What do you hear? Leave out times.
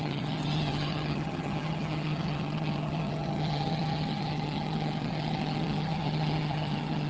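John Deere 5210 Gear Pro tractor's three-cylinder diesel engine running steadily while pulling a tillage implement through the soil.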